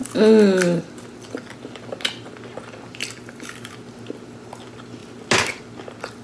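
Close-up eating of king crab legs: a short hummed vocal sound falling in pitch near the start, then soft chewing and small clicks, with one sharp crack about five seconds in.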